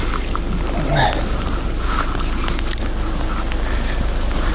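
Steady rain hiss with a few scattered light ticks and knocks.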